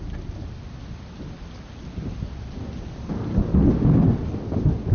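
Gale-force wind gusting at 45 to 70 knots, a steady rushing that swells about three seconds in into a loud, choppy low buffeting for around two seconds.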